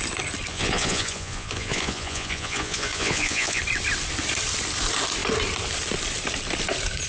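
Polygon Bend R2 gravel bike rattling over a rough dirt track: irregular clicks and knocks from the bike over a low, steady rolling noise.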